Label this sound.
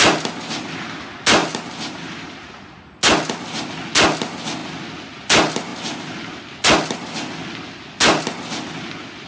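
rifle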